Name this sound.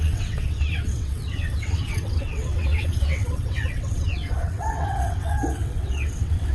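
chicken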